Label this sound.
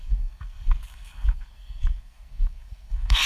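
footsteps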